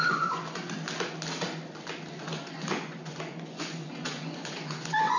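Puppy whimpering briefly just after the start and again near the end, with its claws clicking and tapping on a hardwood floor in between.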